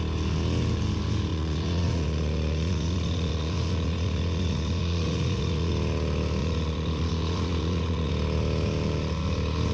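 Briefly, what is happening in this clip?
String trimmer running steadily while it cuts through tall, overgrown grass, its motor note wavering up and down as the spinning line bites into the clumps.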